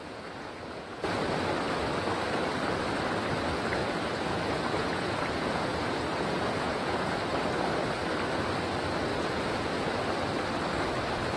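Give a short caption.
Steady rush of creek water running over rocks.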